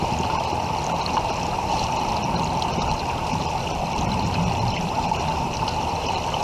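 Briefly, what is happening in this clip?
Steady rush of river current flowing and lapping around a kayak.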